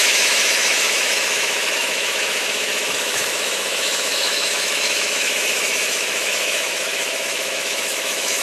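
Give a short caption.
A battered eggplant slice (beguni) deep-frying in hot refined vegetable oil in a steel kadai, with a steady sizzle.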